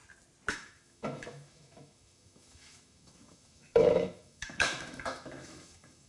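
Kitchenware being handled on a wooden countertop: a few light knocks, then two sharp clunks with a short ring about three and a half and four and a half seconds in, the first the loudest, as a metal soup pot and a plastic blender jar are set down and the jar's lid is taken off.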